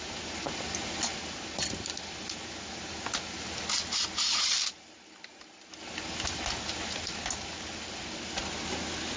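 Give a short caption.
Metallic clicks and clinks of tools and parts on a Stihl MS 201 TC chainsaw's cylinder top while the spark plug is refitted.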